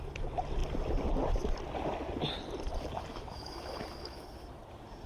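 River water sloshing and gurgling close to the microphone, with irregular bumps and rustles of the camera being handled, loudest about one and a half seconds in.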